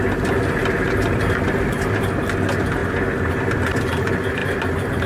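Open safari vehicle's engine running faintly at low speed off-road, a low steady hum with scattered light ticks and rattles.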